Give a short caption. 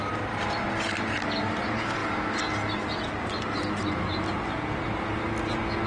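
Steady low background hum.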